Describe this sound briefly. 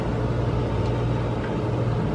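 Refrigerator-freezer running with its freezer door open: a steady low hum, with a couple of faint clicks.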